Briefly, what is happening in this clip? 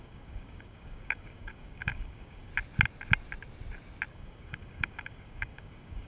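A horse walking on a dirt trail: irregular sharp clicks and light clinks, from its bridle hardware and hooves.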